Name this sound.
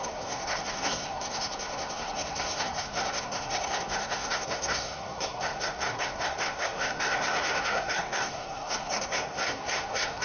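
pencil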